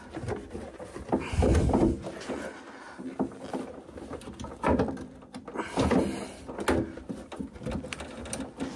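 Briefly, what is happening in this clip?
Knocks, scrapes and rubbing as a replacement condensate sump is worked and pushed up onto the underside of an Ideal Logic boiler's heat exchanger.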